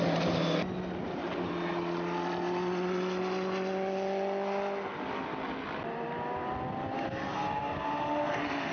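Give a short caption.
Toyota Eagle Mk III IMSA GTP prototype's turbocharged 2.1-litre 3S-GTM four-cylinder engine running hard on track.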